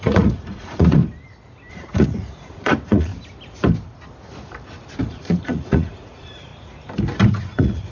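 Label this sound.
wooden boards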